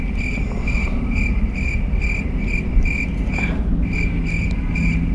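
Insect chirping: an even, steady series of high chirps at about two a second.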